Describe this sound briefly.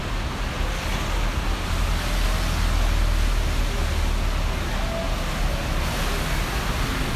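City street traffic.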